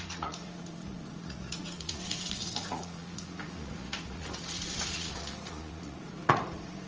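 A door swinging under an overhead electromagnetic door closer, with a steady low hum and hiss throughout. Near the end come two sharp knocks about a second apart.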